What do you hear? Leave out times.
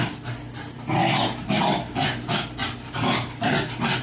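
American Bully puppy growling in play while tugging on a toy, in many short, irregular bursts mixed with scuffling and knocks.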